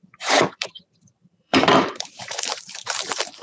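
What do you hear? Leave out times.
Plastic shrink wrap on a sealed trading card box being handled and torn open. A few light taps and a short rustle come first.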